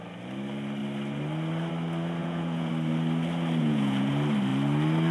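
Small moped and scooter engines running hard through a muddy puddle, growing louder as the riders come closer, with the wheels splashing through the water. The revs drop briefly about four seconds in, then pick up again.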